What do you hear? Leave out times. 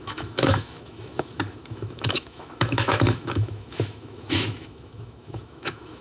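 Scattered light clicks and clinks of small metal parts and hand tools being handled at a motorcycle engine's clutch: a nut, a small bottle and a socket wrench.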